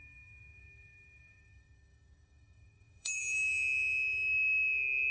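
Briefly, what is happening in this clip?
A struck metal sound-healing instrument ringing with a high, pure tone.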